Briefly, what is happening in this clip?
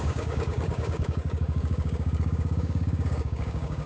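Motorcycle engine running at speed, heard close up as a rapid, even train of exhaust pulses.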